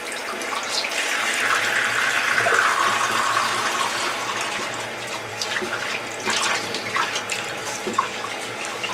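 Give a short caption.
Bathroom sink faucet running as hands are washed under the stream.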